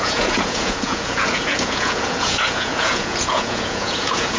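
Two dogs play-wrestling on grass: faint scuffling and panting, with a brief whine from one of the dogs near the end.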